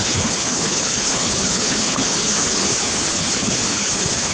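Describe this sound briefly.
Steady outdoor hiss of wind through trees, with a couple of faint knocks from handling.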